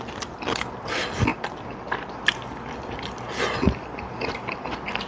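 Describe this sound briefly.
Close-up eating of Korean side dishes: crunchy bites and chewing, with many sharp little clicks.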